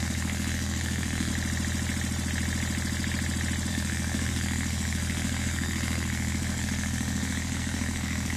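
Beta Marine 28 hp three-cylinder marine diesel idling steadily at tick-over, warming up from a cold start.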